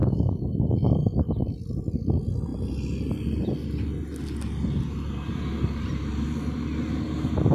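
Diesel engines of a skid steer and a backhoe running on an excavation site, a rough, uneven low rumble at first that settles into a steadier engine drone from about three seconds in.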